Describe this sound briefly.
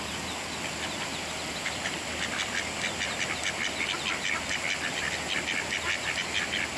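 Mallard ducks with ducklings calling.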